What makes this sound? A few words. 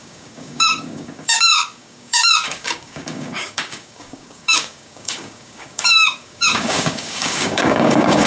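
rubber ducks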